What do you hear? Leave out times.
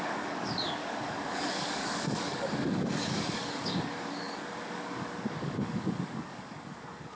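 Long Island Rail Road diesel push-pull train pulling into the station.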